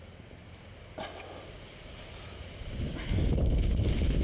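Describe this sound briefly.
A climber's hands and shoes scuffing and scraping on rock.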